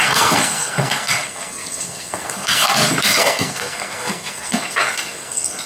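Dogs at rough play: several short noisy bursts of panting and scuffling, the loudest about two and a half seconds in.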